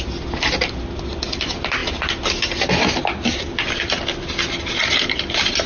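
Paper sleeve rustling and crinkling as it is handled and pulled off a pair of chopsticks: a scattered run of light rustles and small sharp ticks.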